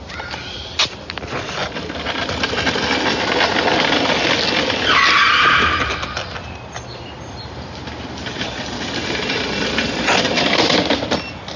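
Hoverboard go-kart rolling over asphalt, the wheel noise swelling as it passes and comes back. A skidding scrape of about a second midway as it turns, and a few sharp knocks near the end.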